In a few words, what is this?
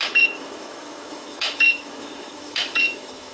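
infrared thermometer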